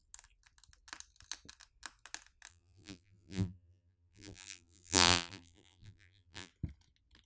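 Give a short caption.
Samsung Galaxy A14 5G battery's adhesive pull pouch being pulled and peeled free: irregular crackling and crinkling of plastic film and adhesive.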